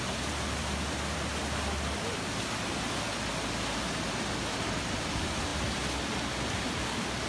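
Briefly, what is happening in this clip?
Waterfall cascading over rock slabs: a steady, loud rush of water.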